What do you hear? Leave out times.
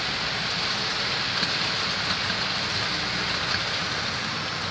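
Model train of three GP30 diesel locomotives and coal hopper cars rolling along the track: a steady hissing rattle of metal wheels on rail and motor whir that grows louder as the train comes past, with a few sharp clicks.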